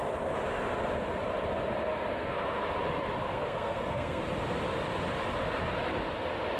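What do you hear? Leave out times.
Boeing 737-800's twin CFM56-7B jet engines running loud on its landing roll.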